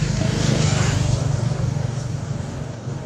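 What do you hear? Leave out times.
Outdoor background noise: a steady rumble like road traffic that swells and fades several times, as if vehicles are passing, with indistinct voices in it.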